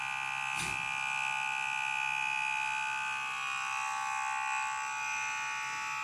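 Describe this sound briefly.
Common rail injector test bench running with a steady high-pitched whine of several tones.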